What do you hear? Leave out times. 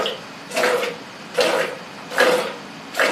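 Hand milking a cow.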